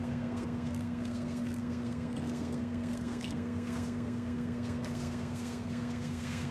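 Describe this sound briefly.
Kitchen work sounds: metal utensils and pans clinking and knocking over a steady hum.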